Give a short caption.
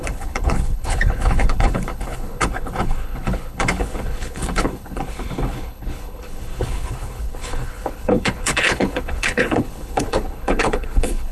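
Scattered light clicks, knocks and rattles of Jeep Wrangler Freedom top roof panels and their latches being handled and loosely fitted into place.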